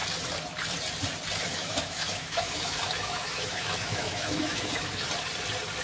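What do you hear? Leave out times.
Kitchen tap running steadily into a stainless steel colander in a sink, the water spattering over leafy greens as they are rinsed.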